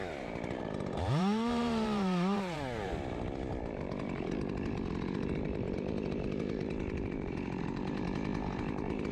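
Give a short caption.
Muffler-modified Stihl top-handle chainsaw idling and blipped to high revs several times.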